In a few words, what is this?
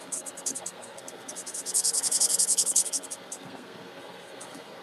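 marker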